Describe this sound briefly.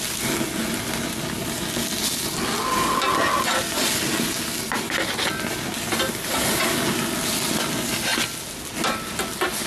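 Cheeseburger patties and buns sizzling and crackling over a charcoal kettle grill, with scattered sharp clinks and scrapes of a metal spatula on the grate.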